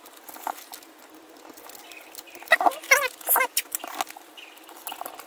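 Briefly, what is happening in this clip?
Masking tape being pulled off its roll in repeated short squeaky strips, in clusters separated by quieter stretches, with light clicks and taps between.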